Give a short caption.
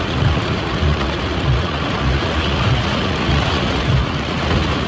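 Torrential cloudburst rain pouring steadily in a loud, even hiss, with strong gusts of wind buffeting the microphone in low, irregular rumbles.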